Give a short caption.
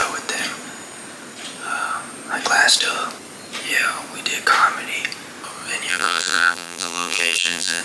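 A man whispering close to the microphone, in short phrases with brief pauses.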